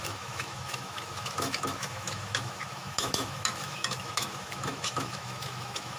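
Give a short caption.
A metal spoon stirring and scraping mashed turnips as they bubble in an aluminium pressure cooker, giving many sharp clicks and scrapes over a steady low hum.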